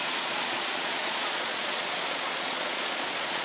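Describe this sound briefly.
Steady rush of a waterfall pouring into a rock pool, an even, unbroken roar of falling water.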